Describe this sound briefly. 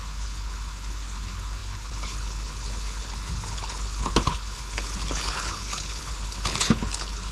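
Onions sizzling in hot oil in a frying pan, stirred now and then with a spatula scraping the pan.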